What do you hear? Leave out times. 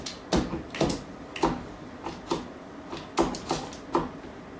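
Sharp taps and clicks of a painting tool striking a wall panel during mural painting.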